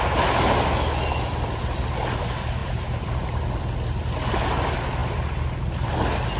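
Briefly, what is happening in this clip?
A boat engine's low steady drone, with small waves washing onto a pebbly beach.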